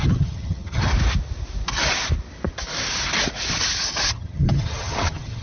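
Snow being swept off a car's windows and roof in a series of rough swishing strokes, about one a second, some with a dull thump.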